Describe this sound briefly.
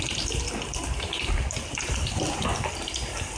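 Spinach pakoras deep-frying in hot oil in a steel kadai, sizzling steadily with many small crackles.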